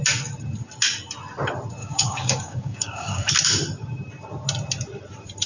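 Irregular sharp clicks and taps, roughly one a second, the loudest a little past the middle, from plumbing fittings being handled and worked by hand, over a faint low hum.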